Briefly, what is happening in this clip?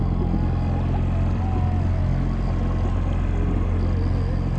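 A boat's engine running steadily at trolling speed, a constant low hum with wind and water noise over it.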